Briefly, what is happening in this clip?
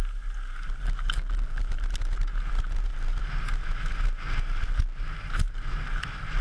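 Wind rushing over a helmet camera and the rattle of a downhill mountain bike running over a rough, stony track, with many sharp clicks and knocks.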